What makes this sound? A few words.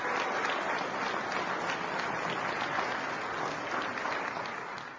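applause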